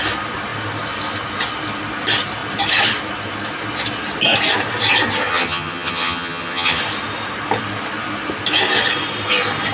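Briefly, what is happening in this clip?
A flat spatula stirring and scraping through a wok of spinach, potato, eggplant and prawns, with irregular scrapes and knocks against the pan over a steady low hiss.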